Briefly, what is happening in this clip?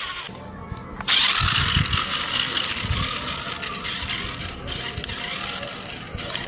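Toy RC rock crawler's small electric motor and plastic gearbox whirring and rattling as its wheels grind over gritty concrete.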